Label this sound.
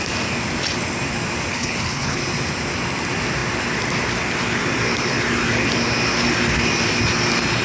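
engine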